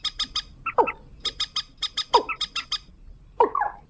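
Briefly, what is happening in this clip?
Bird-lure recording of common moorhen and watercock calls.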